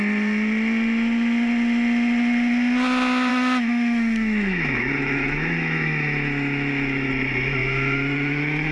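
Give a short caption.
Suzuki GSR 750's inline-four engine running hard on track.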